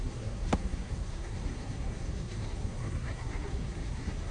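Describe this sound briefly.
Pencil scratching faintly on paper while sketching, over low background noise.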